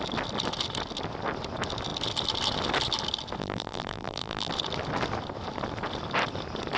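Mountain bike riding over a dirt track: steady tyre noise on the loose surface, broken by scattered sharp rattles and clicks as the bike goes over bumps.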